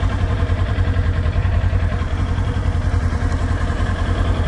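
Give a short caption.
Kawasaki Ninja 400's parallel-twin engine idling steadily with the bike stopped.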